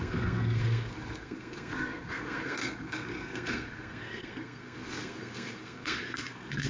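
Metal parts of a CNC plasma cutter's torch mount being handled and taken off: scattered light clicks and knocks, the sharpest about six seconds in.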